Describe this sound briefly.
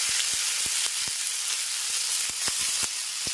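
Water spinach stems and leaves, potato and brinjal sizzling steadily in hot oil in a metal kadai: wet vegetables just added to the pan.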